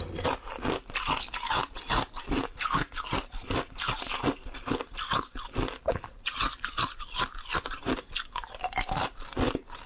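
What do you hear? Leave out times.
Hard clear ice cubes being bitten and chewed close to the microphone: a dense, continuous run of sharp cracks and crunches.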